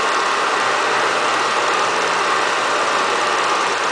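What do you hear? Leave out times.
A steady mechanical running noise with a faint whine in it, unchanging throughout, with no beat or single knocks.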